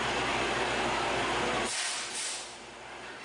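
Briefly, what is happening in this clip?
High-power air compressor running for borewell cleaning: a steady engine hum under a loud rush of compressed air and water blasting out of the bore.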